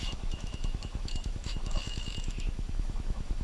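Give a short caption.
A hooked carp splashing at the surface beside the boat in irregular bursts, a dozen or so spread through the fight. Between the splashes comes the mechanical sound of a spinning reel working, some of it a thin high whine.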